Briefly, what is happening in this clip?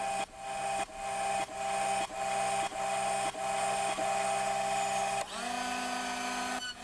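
Small CNC lathe running with motor whine, sped up fourfold, as the tool makes repeated passes on a brass part.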